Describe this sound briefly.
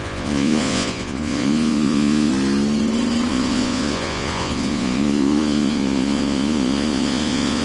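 Dirt bike engine revving up through the gears.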